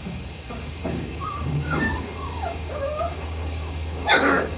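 Central Asian Shepherd (Alabai) puppies whining and whimpering in thin, wavering cries as they play, with two louder yips near the end.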